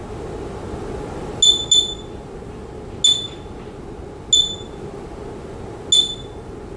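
Homemade Geiger counter's buzzer giving short high beeps at irregular intervals, five in all, two of them close together about one and a half seconds in; each beep is one count from the Geiger-Müller tube as it assays a kitchen-dust sample carrying radon decay products. A faint steady hum sits underneath.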